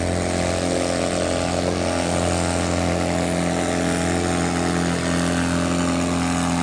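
Pulling tractor's diesel engine running flat out under heavy load as it drags a weight-transfer sled, a loud, steady drone that holds one pitch throughout.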